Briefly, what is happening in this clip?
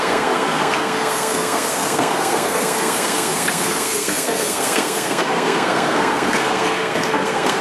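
Core veneer jointer (veneer composer) running: a steady, loud mechanical clatter of feed rollers and conveyors over a constant hum, with many small clicks and knocks as the veneer sheets are fed through.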